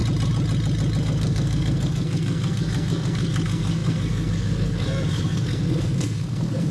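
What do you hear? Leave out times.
Toyota 1UZ-FE VVT-i 4.0-litre V8 idling steadily with its fuel pump disconnected, running on the fuel left in the lines and rails.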